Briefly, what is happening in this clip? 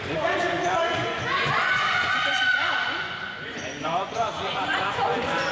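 Several basketballs being dribbled on a sports-hall floor, an irregular patter of bounces, under a steady din of young people's shouts and chatter that echoes in the large hall.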